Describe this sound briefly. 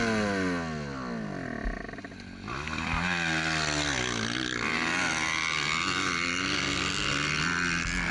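Two-stroke motocross bike engine at race pace.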